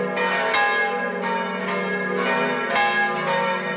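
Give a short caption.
The five swinging bells of the Utrecht Domtoren (Agnes minor, Kruisklok, Benignus, Adrianus and Jezus Maria Johannes) ringing together in full peal.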